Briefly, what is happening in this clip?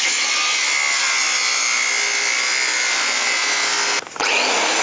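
Angle grinder with a cutting disc runs and cuts through the welds and screws holding steel mesh on a trailer door.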